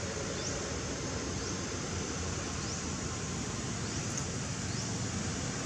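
Steady rushing outdoor noise with no clear pitch, and faint short high chirps rising in pitch every second or so.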